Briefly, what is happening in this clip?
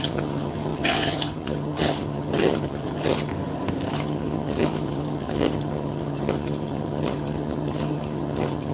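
Close-miked eating of soft bread.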